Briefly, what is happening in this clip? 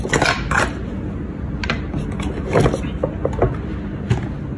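Watch packaging being handled and unwrapped: a box slid out of its cardboard sleeve and a plastic wrapper crinkled and pulled away. It comes as scattered rustles, crinkles and small clicks.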